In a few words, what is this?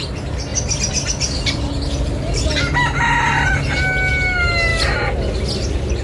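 rooster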